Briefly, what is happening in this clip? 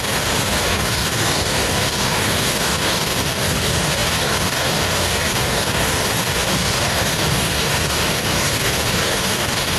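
River rapids rushing over rock ledges in a steady, deep, unbroken wash of water noise.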